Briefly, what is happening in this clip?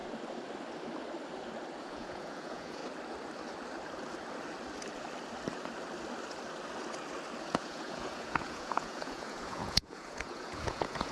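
Steady rush of running stream water.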